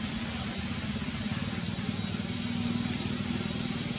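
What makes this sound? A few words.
engine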